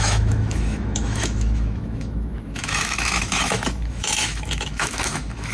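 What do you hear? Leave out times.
Brown paper and tape wrapping on a baseball bat being slit with a utility knife and pulled open: intermittent scraping and rustling of the paper.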